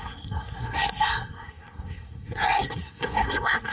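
Voices of a few people talking in short bursts, over a steady low rumble of wind on the microphone.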